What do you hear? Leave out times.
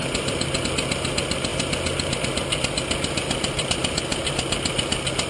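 Quarter-scale Advance Rumely OilPull tractor engine running with a steady, regular beat while belt-driving a scale threshing machine.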